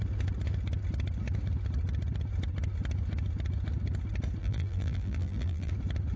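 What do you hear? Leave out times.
A motorcycle engine running steadily and loud, with a rapid, even pulse.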